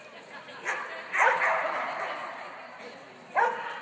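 Dog barking: two quick barks about a second in and another near the end, ringing on in a large indoor hall.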